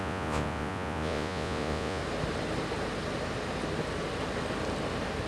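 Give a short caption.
A fire truck's engine idling steadily.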